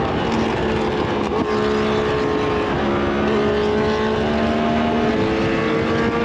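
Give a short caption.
2023 Yamaha MT-10's crossplane inline-four engine running under way, heard from on the bike: its note climbs in pitch under throttle, drops sharply at gear changes a few times, and holds steady between climbs.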